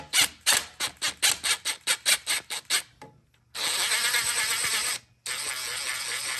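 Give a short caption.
Cordless impact driver with a 1/4-inch hex bit loosening a transmission side cover bolt. Started slowly, it gives a run of separate hammer blows that come faster and faster.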